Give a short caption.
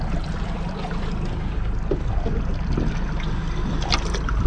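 Steady low rumble of a small boat at sea.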